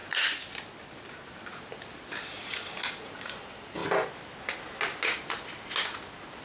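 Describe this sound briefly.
Parts of a Viper Tech gas blowback M4 airsoft replica being handled and fitted together by hand: irregular clicks, knocks and short scrapes of the receiver, barrel and handguard.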